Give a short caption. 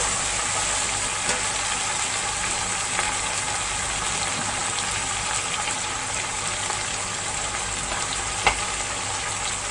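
Vegetables frying in hot oil in a metal pot over high heat, with a steady sizzle.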